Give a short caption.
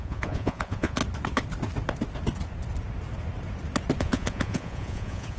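Dead wood cracking and snapping as fallen branches are broken and trampled.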